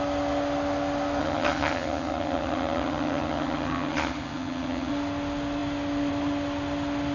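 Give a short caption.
Vacuum glass lifter's pump running with a steady hum, broken by several short hisses of air from its valves.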